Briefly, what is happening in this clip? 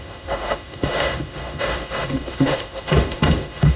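Handling noise of a lace being pulled through the tongue of a leather figure-skating boot on a workbench: rustling and scraping.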